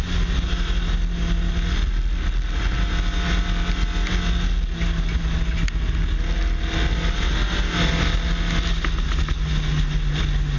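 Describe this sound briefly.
Hill-climb race car's engine running hard uphill on a gravel road, heard with heavy wind rumble on the bumper-mounted microphone. The engine note holds fairly steady.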